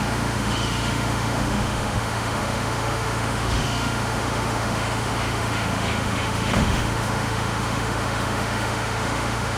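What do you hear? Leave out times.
Outdoor street ambience.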